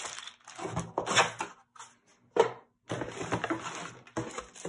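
Plastic bag crinkling and cardboard packaging rustling and scraping as packed parts are lifted out of a box, with one sharp knock about two and a half seconds in.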